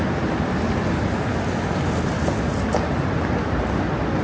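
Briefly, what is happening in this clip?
Steady hum of city road traffic, an even wash of sound with no single vehicle standing out.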